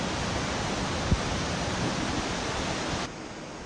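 Rushing water: a steady hiss of flowing water, with one short low thump about a second in. The sound cuts off suddenly a little after three seconds in.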